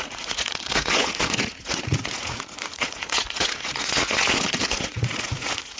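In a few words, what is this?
card pack wrapper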